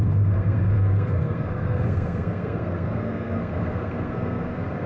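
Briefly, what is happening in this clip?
Siemens Avenio tram running on its rails, heard from the driver's cab.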